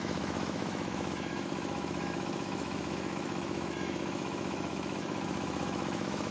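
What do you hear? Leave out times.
Oil palm frond chopper running under load, its small stationary engine driving the cutting rotor as fronds are fed in and shredded. Steady rapid low pulsing from the engine under a continuous dense chopping clatter.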